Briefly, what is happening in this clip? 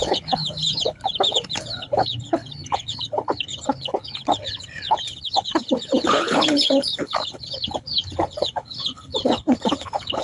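Chicks peeping rapidly and continuously in high-pitched calls while hens cluck in lower tones around them.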